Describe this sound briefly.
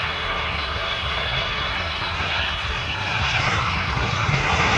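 Jet airliner's turbofan engines approaching and growing louder.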